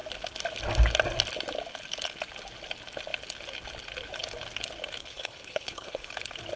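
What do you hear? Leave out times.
Underwater sound picked up by a submerged camera over a coral reef.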